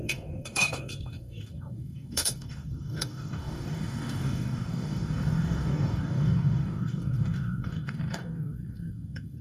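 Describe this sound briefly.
Sharp metal clinks and taps as a steel tube and a homemade bent-steel tube-end clamp are handled and fitted together on an iron bench vise.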